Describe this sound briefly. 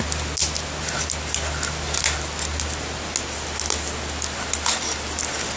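Irregular sharp clicks and taps of cable plugs and cords being handled and pushed into a black plastic external hard-drive enclosure.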